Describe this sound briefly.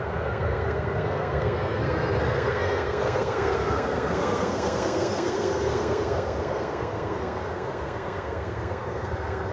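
Business jet's engines on landing, a steady jet roar.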